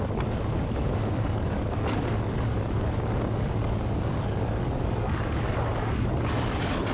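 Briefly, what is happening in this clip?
Vehicle engine droning steadily on the move, under heavy wind rush buffeting the microphone.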